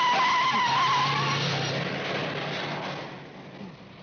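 A car pulling away hard from a standstill, its tyres squealing with a wavering pitch for about a second and a half, then the engine and road noise fading as it drives off.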